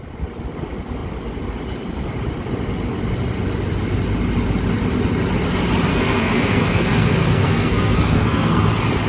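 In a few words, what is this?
diesel railcar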